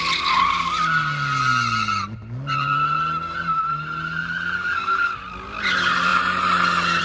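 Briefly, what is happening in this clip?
A BMW E46 3 Series Compact drifting in circles, its engine revving up and down over and over with tyres squealing and skidding.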